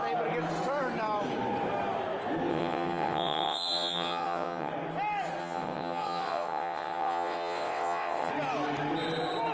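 Crowd and coaches shouting in a gym hall during a youth wrestling match, several voices overlapping. A referee's whistle blows briefly about three and a half seconds in and again near the end, stopping the action.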